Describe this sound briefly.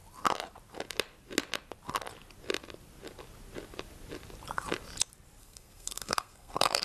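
Close-miked crunching: hard, brittle white sticks are bitten and chewed, with sharp crisp snaps and gritty crunches following one another without a break.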